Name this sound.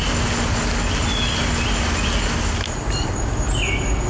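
bird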